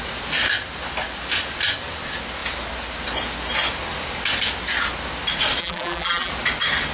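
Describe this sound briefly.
Fish simmering at a hard boil in its broth under a wooden drop lid.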